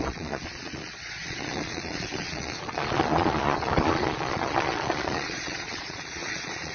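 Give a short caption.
Wind rushing over a moving phone microphone and skis hissing and scraping over packed snow while skiing downhill.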